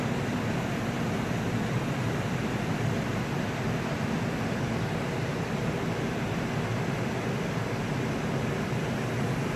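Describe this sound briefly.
Ventilation fans of a parked Stadler FLIRT 415-series electric train running steadily: an even rushing noise weighted to the low end.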